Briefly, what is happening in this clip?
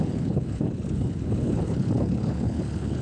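Riding on a moving motorcycle: a steady rush of wind on the microphone with the motorcycle's engine running underneath.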